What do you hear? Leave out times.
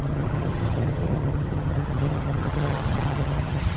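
Wind and road noise from a Kia Cerato being driven in traffic.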